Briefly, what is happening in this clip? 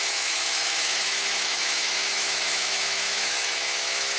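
Corded electric hammer drill running steadily as its long bit bores a hole down through a wooden floor, drilling holes for a termiticide treatment.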